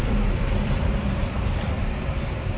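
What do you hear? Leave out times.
Wind rumbling and buffeting on the phone's microphone, a steady low roar with a faint hum running under it.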